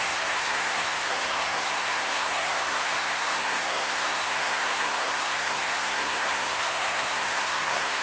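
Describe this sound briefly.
Torrential rain falling on the street and pavement: a dense, steady hiss of downpour.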